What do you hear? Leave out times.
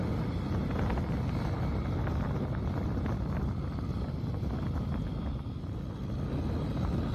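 Kubota M6040SU tractor's four-cylinder diesel engine running steadily under load while pulling a disc plow through mud.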